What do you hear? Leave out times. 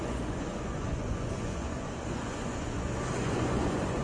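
Surf breaking on a beach mixed with wind buffeting the microphone.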